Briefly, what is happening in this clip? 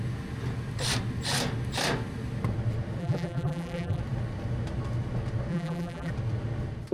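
Gas furnace running with a steady motor hum, broken by a few sharp clicks.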